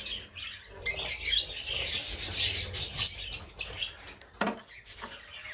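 Lovebirds in a breeding colony squawking and chirping: a rapid run of short, high-pitched calls, with a single knock about three-quarters of the way through.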